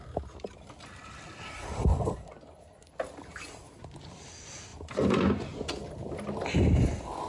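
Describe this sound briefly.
A rotary carpet-cleaning floor machine being handled with its motor off.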